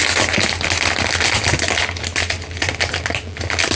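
A gummy candy wrapper being crinkled and handled while someone works to get it open: a run of small crackles, busiest in the first two seconds and then sparser.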